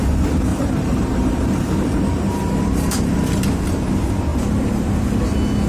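Interior of a Tatra T3SUCS tram: a steady low running hum as the car rolls slowly up to a stop. A brief faint squeal is heard about two and a half seconds in, and two sharp clicks follow about half a second apart.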